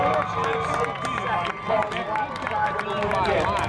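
Drag strip crowd cheering, calling out and clapping, with a faint low engine drone fading out in the first couple of seconds.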